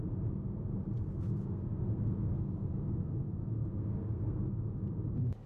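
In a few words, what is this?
vehicle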